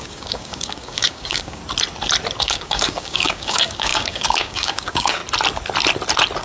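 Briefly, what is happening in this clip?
Two dogs lapping and slurping soupy food from wooden bowls.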